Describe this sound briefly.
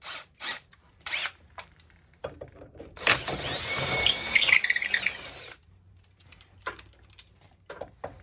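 Cordless drill with a 13/32" bit boring bolt holes through a wooden roof rafter, in three runs.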